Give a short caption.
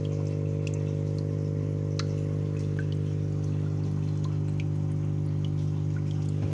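Water dripping and trickling into a goldfish tank, scattered small drips over a steady low electric hum, as from the tank's pump.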